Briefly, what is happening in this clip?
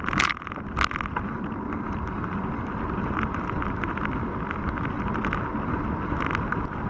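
Wind and road rumble picked up by a camera mounted on a mountain bike's handlebars while riding on a paved road, with frequent sharp rattles and knocks as the bike and mount jolt over bumps.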